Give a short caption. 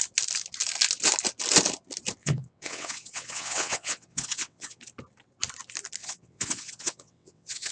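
Trading-card pack wrappers being torn open and crinkled by hand.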